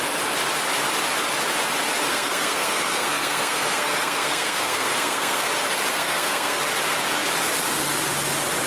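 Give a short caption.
Jet engines running on an aircraft carrier flight deck.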